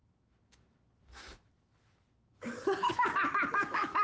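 A woman laughing hard, loud, rapid and repeated. The laugh starts about two and a half seconds in, after a near-silent stretch with a faint click and a short breathy hiss.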